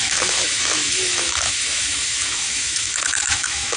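Shells of stir-fried rice-field crab being cracked and crunched by fingers and teeth: scattered crisp cracks, with a quick cluster of them about three seconds in.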